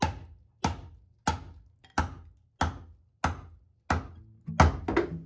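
Hammer blows driving a steel wedge into an elm log to split it: eight sharp, evenly spaced strikes, about one and a half a second, then quicker, overlapping knocks near the end. The elm's interlocking grain makes the log hard to split.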